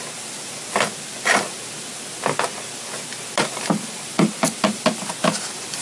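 Light, scattered taps and knocks of plastic toy pony figures being moved about and set down on a laptop lid, about ten taps in all and thickest in the second half.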